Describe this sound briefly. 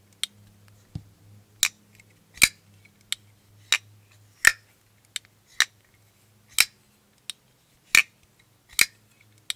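Grayman SATU titanium frame-lock folding knife flicked open and closed over and over.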